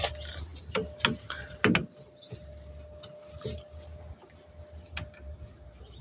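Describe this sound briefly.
Irregular light clicks and knocks of metal parts being handled as a new rear brake wheel cylinder is pushed into place against a drum brake backing plate and shoes, with a faint steady hum in the background.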